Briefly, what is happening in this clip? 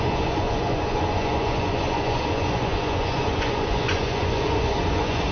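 Steady mechanical rumble and hiss of running machinery.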